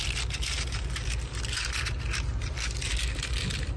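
Seashells in a net mesh bag clinking and rattling against each other as the bag is squeezed and jiggled in the hand, a dense run of small clicks.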